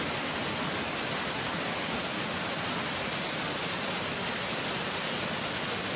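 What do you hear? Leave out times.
Waterfall rushing steadily, a loud, even hiss of falling water that does not change.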